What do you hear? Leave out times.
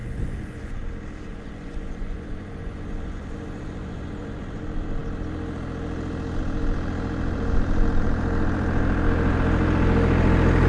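Road traffic passing on a country road.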